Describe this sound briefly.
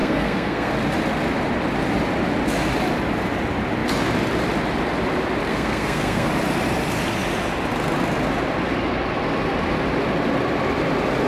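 Several go-kart engines running steadily as the karts lap an indoor track, loud and continuous in a large hall.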